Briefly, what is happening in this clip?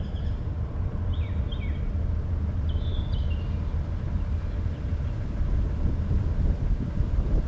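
Steady low rumble of a car driving slowly, with road and wind noise on the microphone.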